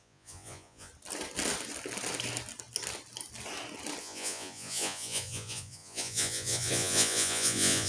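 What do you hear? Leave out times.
A dog nosing and pawing at a plush backpack toy for treats hidden in its pockets, crinkling the paper inside.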